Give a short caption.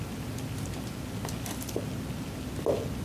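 A metal spoon turning roasted potato wedges on a foil-lined baking tray: scattered soft taps and scrapes of the spoon against the potatoes, foil and tray.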